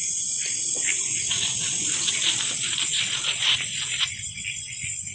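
Night insects chirring steadily at a high pitch, with a few light clicks and rustles in the middle and one sharp click about four seconds in.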